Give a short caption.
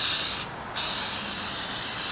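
Aerosol can of Permatex heavy-duty headliner spray adhesive spraying in long hissing passes, laying down a coat of glue.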